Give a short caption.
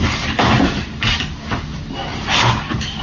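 Large cardboard packaging box being handled: a string of short scrapes and knocks as the box lid is worked loose and slid off.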